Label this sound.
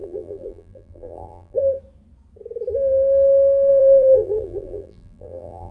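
dove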